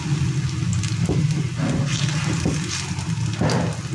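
Semolina chilla batter sizzling gently in ghee on a hot non-stick tawa, with the light scrape and a few short taps of a steel spoon spreading the batter out.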